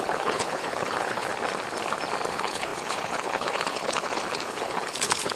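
Soup boiling in a metal wok: a dense, steady bubbling, with sharp crackles that come more often near the end.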